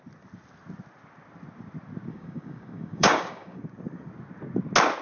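Two pistol shots from a Sig Sauer P226 9mm, a little under two seconds apart, the first about three seconds in.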